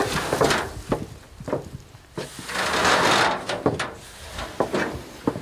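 Footsteps and knocks on a utility trailer's steel mesh ramp and wooden deck as a deer carcass is dragged aboard. In the middle there is a scraping rush of about a second as the body slides over the boards.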